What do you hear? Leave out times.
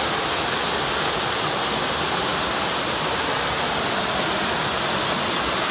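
Small waterfalls of a rocky stream rushing steadily into a pool.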